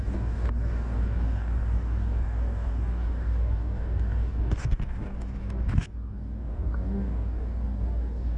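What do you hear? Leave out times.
City street traffic: cars passing through an intersection over a steady low rumble.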